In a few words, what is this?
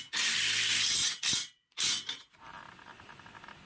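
impact driver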